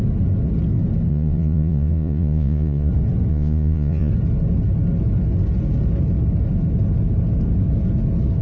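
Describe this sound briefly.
Airbus jet airliner in flight, heard from a window seat inside the cabin: a loud, steady rumble of engines and rushing air.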